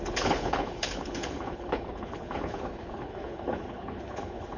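Cabin of a moving Alexander Dennis Enviro500 MMC double-decker bus: a steady low rumble of engine and road, with clattering rattles and clicks from the body and fittings, heaviest in the first second and a half.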